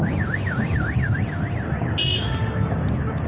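Car alarm warbling up and down about three to four times a second, stopping just before two seconds in, over a steady low rumble. A brief high-pitched blare follows a moment after the alarm stops.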